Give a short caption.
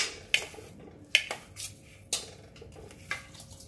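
Kitchen knife slicing a rolled fried-egg omelette into thin strips on a stainless steel plate.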